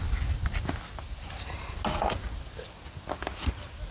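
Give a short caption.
Ostrich eggs knocking against each other and a plastic crate as they are packed: a few scattered light knocks and clicks.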